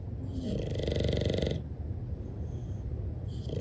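English bulldog snoring in its sleep: two long snores, each over a second, the second starting about three and a half seconds in.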